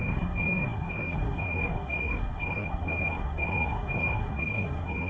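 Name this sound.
beep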